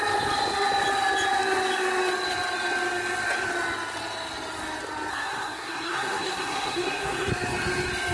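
Homemade electric power tiller's 60 V brushless DC motor and gear drive whining steadily as it runs through soil, the pitch dipping slightly midway and climbing again near the end. A single knock sounds about seven and a half seconds in.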